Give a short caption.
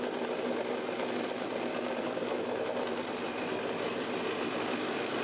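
Bench-top edge belt sander running steadily, wood held against the moving belt.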